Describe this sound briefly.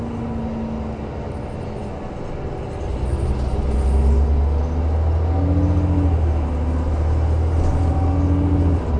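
City bus heard from inside the passenger cabin while driving, its engine and drivetrain making a steady low drone.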